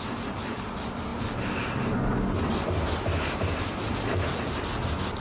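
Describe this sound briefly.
Wooden base of an antique coffee grinder being hand-sanded with sandpaper: a loud middle stretch of rapid, even back-and-forth scratching strokes. Before and after it, quieter, uneven rubbing of steel wool over the wood.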